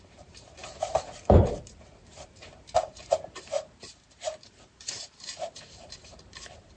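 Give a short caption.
Spatula stirring and scraping a crumbly nut-flour dough in a ceramic bowl: a string of soft scrapes and ticks, with a few louder knocks and clatters.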